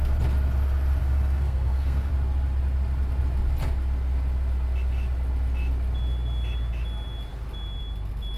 Madgaon, road, Colva beach to Madgaon railway station
India, Goa, Madgaon, Rickshaw